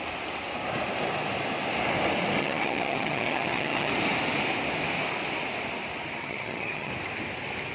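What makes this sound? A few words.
ocean waves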